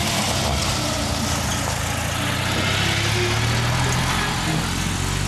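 The air-cooled flat-twin engine of a 1977 Citroën 2CV AK400 van running steadily as the van drives along a rough dirt track.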